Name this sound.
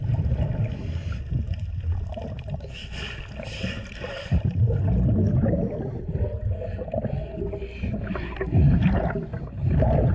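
hull scrubbing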